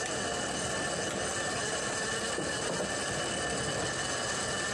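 Antique Foos Mfg. Co. flywheel machine running steadily, with one short sharp knock about halfway through.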